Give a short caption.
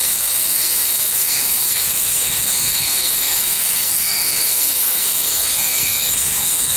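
Handheld angle grinder's abrasive disc grinding the steel edge of a lawnmower blade to sharpen it, a loud, steady, harsh grinding.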